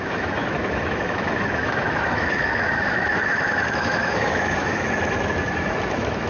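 Gauge 1 model British Rail Class 50 diesel locomotive hauling coaches past on the track, running with a steady whine that swells to its loudest as it passes about three to four seconds in, then eases.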